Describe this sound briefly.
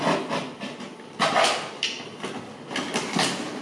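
A shipping package being cut open with a knife and unpacked by hand: irregular scraping, ripping and rustling of the packaging with scattered knocks.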